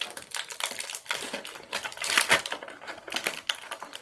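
Clear plastic packaging crinkling and crackling as it is handled by hand, a dense, uneven run of small clicks and rustles.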